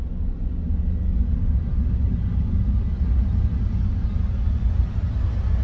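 A steady, deep rumble that fills the low end, with faint thin tones above it.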